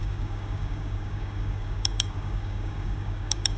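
Computer mouse button clicking: a quick pair of clicks about one and a half seconds in and another pair near the end, over a steady low hum.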